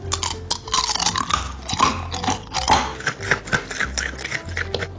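Close-up chewing of a piece of eraser-shaped gum: quick, irregular wet clicks and smacks from the mouth.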